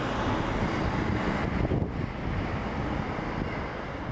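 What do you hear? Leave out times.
Road traffic on a city street.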